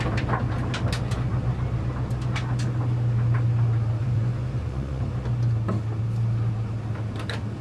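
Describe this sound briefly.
Honda Integra Type R's engine idling steadily with the car standing still, its note unchanging, with scattered light clicks over it.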